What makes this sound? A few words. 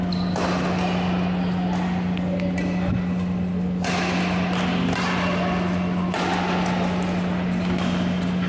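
badminton racket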